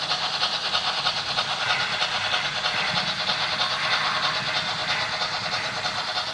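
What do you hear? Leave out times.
Märklin H0-scale model steam locomotive running along the layout track: a steady, fast rattle of wheels and motor on the rails.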